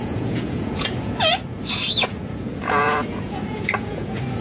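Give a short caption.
Caged parakeets calling: several short harsh calls and squawks.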